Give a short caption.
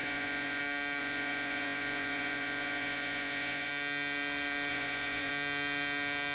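TIG welding arc on 1/8-inch aluminum diamond plate.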